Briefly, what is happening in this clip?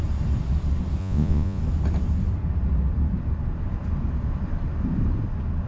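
Passenger train running, heard from inside a carriage: a steady low rumble.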